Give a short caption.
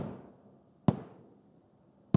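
Aerial fireworks shells bursting, each a sharp bang that trails off.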